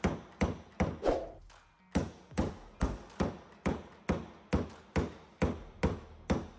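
Hammer tapping on a PDR knockdown tool held against the steel quarter panel, knocking down high spots while the panel is held under pulling pressure. The strikes come evenly, about two to three a second, with a short break about one and a half seconds in, and stop near the end.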